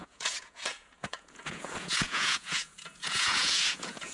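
Gear being handled with a few clicks and knocks, then a snow shovel scraping into bitter-cold snow and throwing it aside, in strokes about a second apart from about halfway through.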